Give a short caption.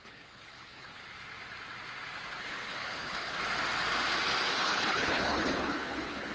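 A car drives past at road speed.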